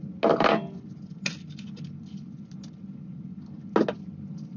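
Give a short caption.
Metal hand tools and engine parts clinking, knocking and scraping in irregular handling sounds.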